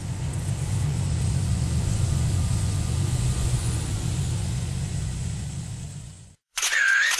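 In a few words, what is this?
car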